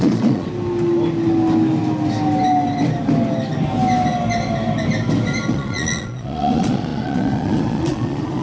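Electric train pulling away from a station: the traction motors whine in several tones that slide down in pitch, break off about five and a half seconds in, then return and climb as the train gathers speed, over a steady rumble of wheels on the rails.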